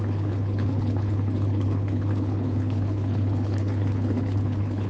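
Pot of sinigang soup boiling steadily, a fine bubbling crackle over a constant low hum.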